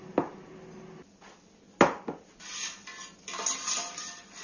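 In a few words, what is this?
dishes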